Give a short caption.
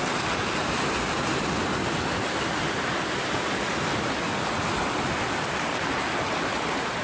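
Sea surf washing steadily, swelling and easing slowly in long surges.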